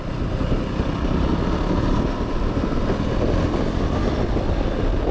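Riding sound of a KTM Duke motorcycle: the single-cylinder engine running under a loud, steady rush of wind noise on the rider's microphone.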